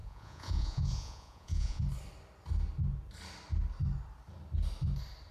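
Heartbeat sound, a low double thump (lub-dub) repeating steadily about once a second.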